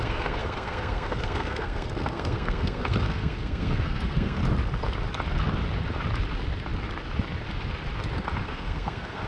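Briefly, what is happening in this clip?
Wind buffeting the microphone of a mountain bike mounted camera, over the crunch of tyres rolling on loose gravel and small rattles from the bike.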